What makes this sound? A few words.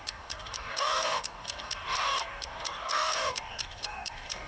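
crow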